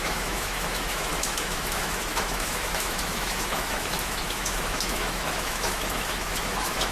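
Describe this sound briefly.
Steady rainfall, an even hiss with scattered sharper drop hits, a couple of them louder.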